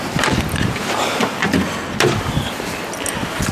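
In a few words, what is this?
kayak bungee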